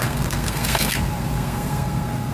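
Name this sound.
plastic sleeve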